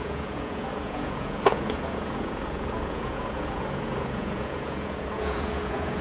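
Sugar poured into a pan of fried grated coconut and stirred with a plastic spatula: soft dry scraping and rustling over steady background noise, with one sharp tap about one and a half seconds in and louder scraping near the end.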